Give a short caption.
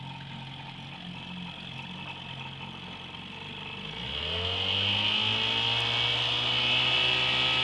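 Vintage Evinrude 5.5 hp two-stroke outboard motor idling.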